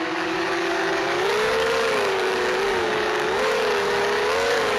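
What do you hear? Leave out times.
Quadcopter motors and propellers whining loud and close from the onboard camera, the pitch rising and falling with the throttle.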